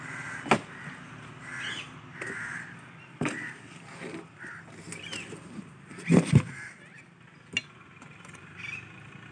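Heavy truck tyre being tipped and dropped on hard ground: a few sharp thumps, the loudest a double thump about two-thirds of the way through. Birds call repeatedly in short calls throughout.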